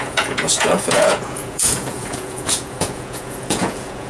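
Handling noise from hard plastic RC truck body and chassis parts being moved about on a wooden desk: a series of clicks and knocks, the sharpest a little under two seconds in, with a few lighter ones after.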